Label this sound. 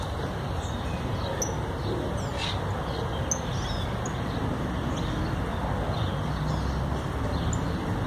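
finch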